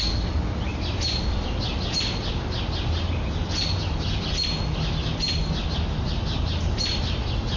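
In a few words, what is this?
knitting needles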